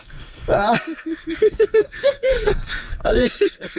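A man laughing hard in a run of short, breathless bursts after taking a tumble down a slope, beginning to speak again near the end.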